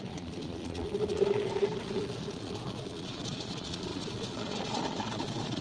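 Automatic car wash working over the car, heard from inside the cabin: a steady rush of spray and washing equipment against the body and glass, with scattered rattling taps.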